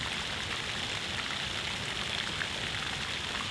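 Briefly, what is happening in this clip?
Steady hiss of falling water, faint.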